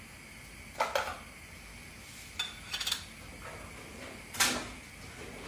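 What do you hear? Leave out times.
Kitchen handling sounds: a scatter of short knocks and clinks as dishes, a glass and a jar are picked up and set down on the counter.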